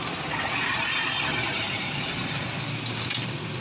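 Vehicle road noise on a wet street: a steady rushing hiss over a low hum, swelling about a second in and easing off again.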